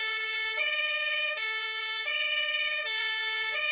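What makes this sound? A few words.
siren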